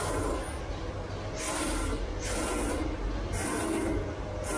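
Fully automatic crystal-pendant making machine running through its cycle: a harsh noisy burst about once a second, over a low steady machine hum.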